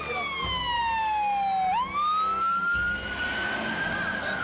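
Ambulance siren wailing, loud: its pitch slides down for about two seconds, swoops sharply back up, then slowly falls again.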